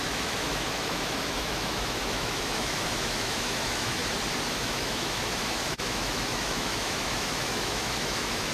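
Water gushing through a canal lock gate and falling into the lock chamber: a steady, even rush, with a brief break about five and a half seconds in.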